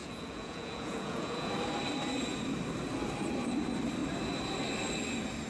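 Electric tram passing close by at low speed, with steady high whining tones from its drive over a rolling rumble. It grows louder and is loudest about one and a half to three and a half seconds in, then eases a little.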